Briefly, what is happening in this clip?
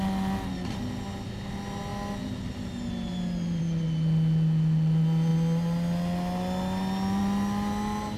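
Open-wheel single-seater race car's engine heard from the cockpit at racing speed. Its pitch climbs under throttle, jumps at gear changes and falls as the car slows for corners, several times over.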